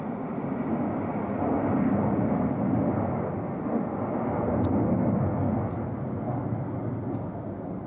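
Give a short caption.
Ilyushin Il-76TD's four Soloviev D-30KP-2 turbofan engines as the jet transport flies low past.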